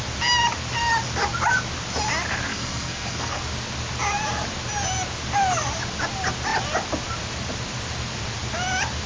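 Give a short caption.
Yorkshire Terrier puppies whimpering in many short, high squeaks, over a steady low hum.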